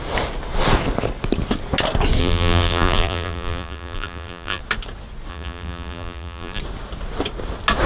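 Hands working the plastic front suspension parts of a Tamiya MF-01X RC car kit and a screwdriver on a workbench: scattered small plastic clicks, taps and rustles, with a louder knock about eight seconds in.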